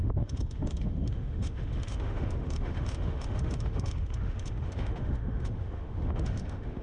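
Wind buffeting the microphone of a camera riding on a downhill mountain bike at speed, a steady heavy rumble. Frequent sharp clicks and rattles from the bike jolting over rough, dusty ground run through it.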